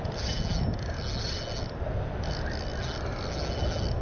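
Fishing reel being cranked in three stretches of about one and a half to two seconds, with short pauses between them, a scratchy mechanical whir over a steady wind rumble.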